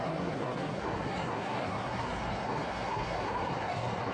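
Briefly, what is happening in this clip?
Steady jet aircraft noise at an airport: a continuous rushing sound with a faint low hum underneath, holding at an even level.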